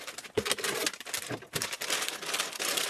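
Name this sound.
foil pouches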